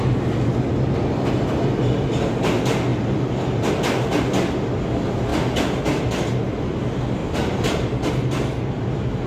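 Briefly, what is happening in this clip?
New York City subway 3 train pulling into a station along the platform: a loud, steady rumble of the cars, with repeated clacks of the wheels over the rail joints.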